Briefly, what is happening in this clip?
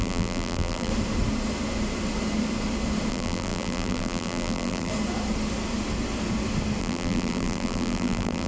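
Interior noise of a BKM 321 trolleybus: a steady low rumble with a constant hum and a thin, steady high whistle from the electrical equipment.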